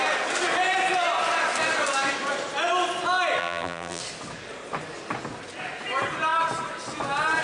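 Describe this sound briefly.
Shouting from cornermen and spectators in a large hall, in several bursts, with a few sharp thuds of strikes landing.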